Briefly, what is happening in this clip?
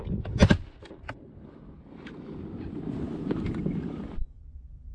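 Rustling and clatter of a hunter shifting in a layout blind and handling a shotgun.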